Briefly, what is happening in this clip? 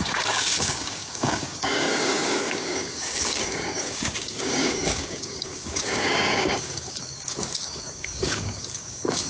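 Irregular footsteps on stony, rubble-strewn ground, with soft knocks and scuffs at an uneven pace, over a quiet outdoor background.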